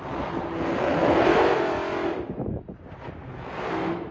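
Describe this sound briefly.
A high-performance car engine running hard at high revs over a loud rush of noise.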